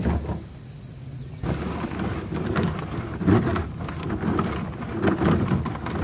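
Compost being scraped back and forth over a wire-mesh sifting screen with a small wooden board: irregular scraping, rustling and crunching of clumps and twigs on the hardware cloth, with a quieter lull about half a second in.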